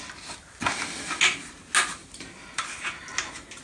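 Irregular sharp clicks and knocks from the ABS plastic corner brackets and chrome-plated steel bars of an appliance stand trolley being handled and set in place, three louder ones about a second in and fainter ticks after.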